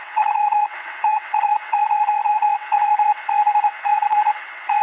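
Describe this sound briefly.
Morse code (CW) heard over a radio: a single mid-pitched beep keyed in short dots and longer dashes, over a steady hiss.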